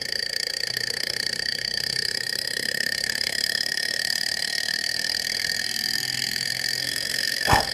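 Small alcohol-fired model Stirling engine running steadily on its own after a hand push to start it: a fast, even mechanical chatter from its flywheel and linkage with a steady high whine.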